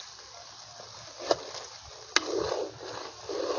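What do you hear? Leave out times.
A steel slotted spatula stirring, pressing and scraping thick semolina halwa around a steel karahi to break up its lumps, with several sharp clinks where it strikes the pan. A steady hiss of the halwa frying in ghee runs underneath.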